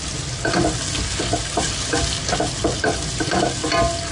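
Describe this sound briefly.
Ground onion, garlic and ginger with lemongrass and chillies sizzling steadily in oil in a pot, while a wooden spatula stirs them.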